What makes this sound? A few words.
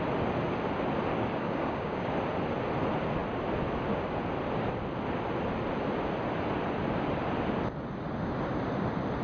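river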